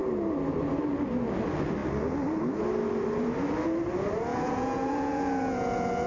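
FPV racing quadcopter's brushless motors and propellers whining, the pitch wavering with throttle and then rising steadily a few seconds in before holding high.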